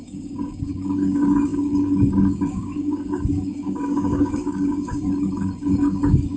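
Broken slate pencil pieces clicking and rattling together in a cupped hand, with irregular light knocks over a steady low hum.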